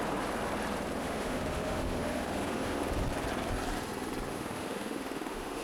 Soundscapes > Urban
Helicopter land at Riverside Methodist Hospital
Helicopter for emergency medical transport equipment EC-130 company name Medflight. Tail number not recorded. Helicopter is landing on pad; engine, blades slowing down. Recorded on ground level about 50 feet away by me on Zoom h1 essential.
aircraft, Helicopter, landing